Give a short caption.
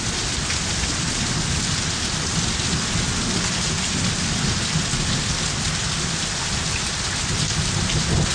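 Heavy rain pouring steadily in a thunderstorm, a dense even hiss, with deeper low rumbles swelling up a few times.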